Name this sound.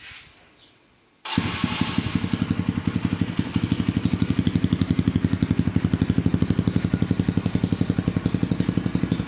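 motorcycle exhaust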